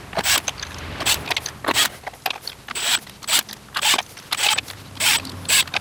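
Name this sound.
hand tools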